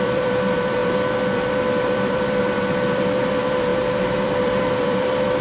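Steady hum of a running Xerox Nuvera production printer, with a high whine held over a broad hiss. A couple of faint mouse clicks come through about two and a half and four seconds in.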